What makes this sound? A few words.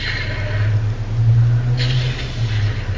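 sniffing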